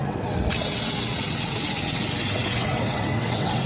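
Outdoor hand-held shower head turned on about a second in, then spraying water in a steady hiss onto bare feet and the tiled floor.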